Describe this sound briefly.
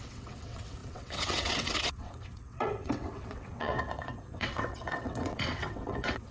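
A ladle stirring stew in a pot, knocking and scraping against the pot.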